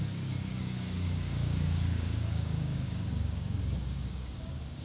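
An engine running with a low, pulsing rumble that swells about two seconds in and eases off near the end.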